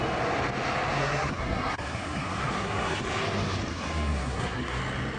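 City street traffic: cars driving past, with a pickup truck passing close by about three and a half seconds in, its low rumble swelling as it goes by.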